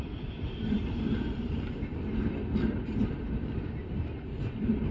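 Indian Railways passenger coaches rolling past close by: a steady low rumble of steel wheels on the rails.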